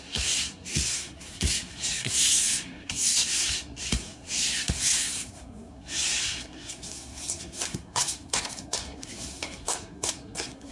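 Reading cards sliding across a wooden tabletop with short swishes and being tapped down one at a time. Near the end, the deck is shuffled by hand in a quick run of small flicking clicks.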